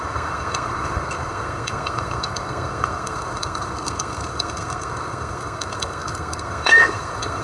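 A single sharp glass clink with a short bright ring about six and a half seconds in, over a faint steady hiss with a few small scattered ticks.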